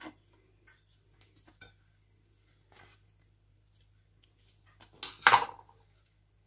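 Bread being pressed by hand into a plastic food processor bowl: soft rustling and a few light taps, with one much louder knock against the bowl about five and a half seconds in.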